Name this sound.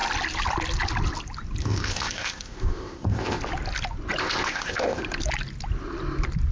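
water splashing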